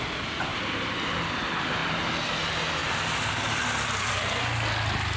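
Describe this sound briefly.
A motor vehicle passing on a rain-wet street, its tyres hissing on the wet road over a low engine hum.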